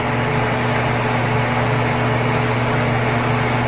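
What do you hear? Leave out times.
Old Sears Kenmore stackable washing machine running its drain: the motor and pump give a steady hum with a few fixed tones as the water is pumped out of the tub. It runs without the thrashing racket, its broken tub-support spot welds having been welded and bolted.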